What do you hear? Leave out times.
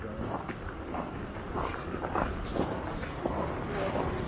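Footsteps on a gravel trail.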